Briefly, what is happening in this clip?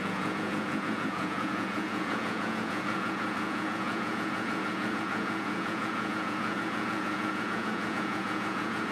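2000 Suzuki GSX1300R Hayabusa's inline-four engine idling steadily through an aftermarket exhaust.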